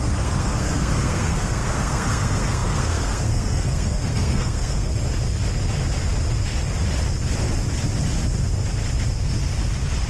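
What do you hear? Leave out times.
Loud, steady rush of airflow over a wing-mounted camera's microphone on a Duo Discus glider in flight.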